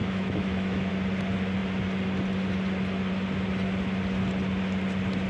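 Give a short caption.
Steady hum and even airy noise of a running electric fan, with faint rustles of paper being folded by hand.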